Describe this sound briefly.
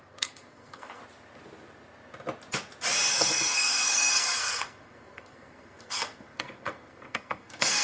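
Small plastic clicks and snaps as a netbook keyboard is pried and lifted out.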